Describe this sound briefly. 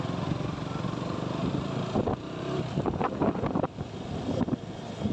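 KTM motorcycle's single-cylinder engine accelerating and shifting up through the gears.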